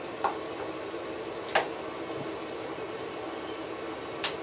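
Three sharp clicks from a screwdriver working the small pilot-jet screw on a Briggs & Stratton lawn mower carburetor, about half a second, one and three-quarter seconds and four and a half seconds in, over a steady background hum.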